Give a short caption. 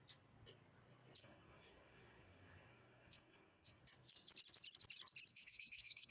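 Olive-backed sunbird calling.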